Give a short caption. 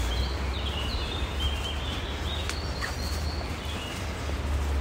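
Small birds chirping and calling in short repeated phrases over a steady low rumble and hiss, with a few faint clicks.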